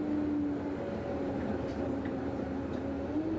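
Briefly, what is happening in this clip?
Inside a moving ADL Enviro 200MMC single-deck bus.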